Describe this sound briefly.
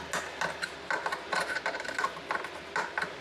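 Screwdriver turning the tightening screws of a kitchen sink basket strainer from below, with the strainer drawn nearly tight.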